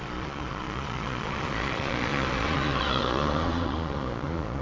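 Traffic noise heard from a moving vehicle: a steady engine drone and road noise, with a low, uneven rumble of wind on the microphone.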